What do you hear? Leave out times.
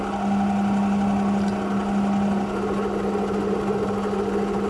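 Metal lathe running with a steady motor hum while a large twist drill is fed into a spinning aluminium workpiece.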